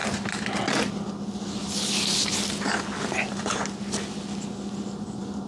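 Small hard-plastic clicks and knocks as a Baofeng UV-5R handheld radio is lifted out of its plastic charging cradle and its belt clip is handled, the sharpest click about a second in, with a soft rustle about two seconds in. A faint steady hum lies underneath.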